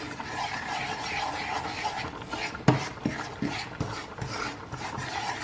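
Wooden spoon stirring and scraping butter and sugar melting together in a nonstick frying pan, with a few light knocks of the spoon against the pan near the middle.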